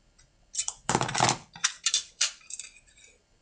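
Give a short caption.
Metal hand tool clicking and clinking against a chainsaw and the workbench.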